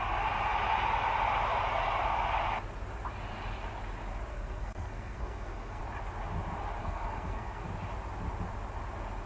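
A geyser erupting: a steady rushing hiss of water and steam jetting from the vent. It cuts off suddenly about two and a half seconds in, leaving a quieter steady background noise with a low rumble.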